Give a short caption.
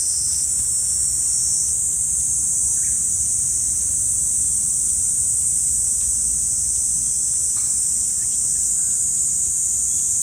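Steady high-pitched insect chorus from the surrounding trees.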